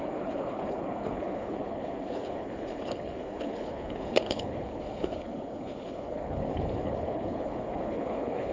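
Muffled rustling and rubbing against a chest-mounted camera housing from a plastic-covered map and clothing being handled. A few sharp clicks fall in the middle, the loudest about four and a half seconds in.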